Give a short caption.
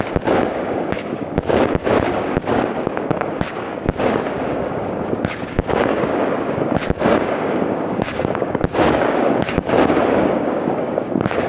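Firework cake (compact) firing a rapid, sustained barrage.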